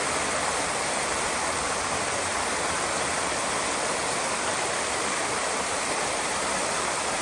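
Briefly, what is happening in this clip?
River water rushing in a steady, even noise that does not change.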